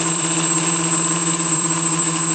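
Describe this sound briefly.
Quadcopter's electric motors and propellers running steadily in flight, heard from a camera taped to its frame: a steady multi-toned buzz that holds the same pitch, with a thin high whine above it.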